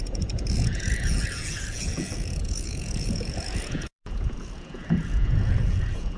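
Spinning reel being cranked by hand, its gears whirring and ticking as line is wound in. After a brief break about four seconds in, wind noise and water take over.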